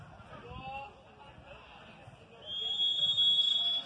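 Referee's whistle blown once, a steady high tone lasting about a second and a half near the end, signalling that the penalty kick may be taken. Faint voices are heard before it.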